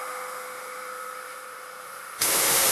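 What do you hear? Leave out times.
Kranzle KWS1200TS 5 GPM electric pressure washer running with a steady hum.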